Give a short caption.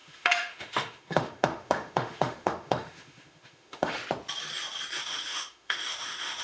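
Bricklaying on a brick stove: scattered knocks.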